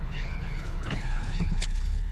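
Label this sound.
car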